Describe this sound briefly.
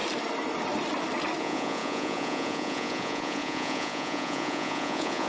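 Forestry harvester working: its diesel engine and hydraulics run steadily as the harvester head grips, feeds and delimbs logs.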